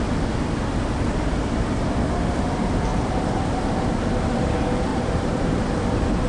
Vorsilska zahrada
Former ambit of the monastery of Ursula. One side is the building of the New Scene National Theater, the other baroque building of the monastery.
The bells from the Ursula Church
March 2011